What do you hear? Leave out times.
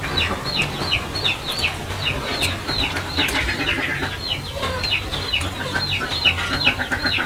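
A bird chirping steadily.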